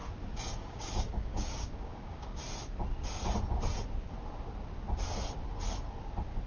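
Aerosol spray paint can hissing in about ten short bursts, two or three of them held for about half a second, as metal parts are sprayed black.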